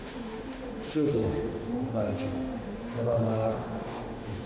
Garni, Arménie - Garni temple
Tourists, visiting the very old Garni temple.